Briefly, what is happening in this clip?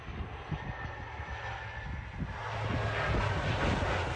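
Saab 2000's twin Rolls-Royce AE 2100 turboprop engines and propellers running as the airliner rolls out along the runway after touchdown.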